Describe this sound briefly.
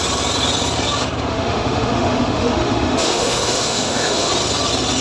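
Homemade engine-driven circular saw bench ripping a teak log into planks. The blade's hiss of cutting wood comes and goes several times over the engine's steady running as the pieces are pushed through.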